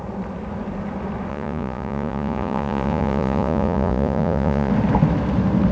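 Chevrolet Silverado pickup truck driving past, engine and tyre noise growing steadily louder as it approaches.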